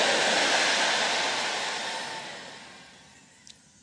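A large congregation's shouted amen and cheering, loud at first and dying away over about three seconds.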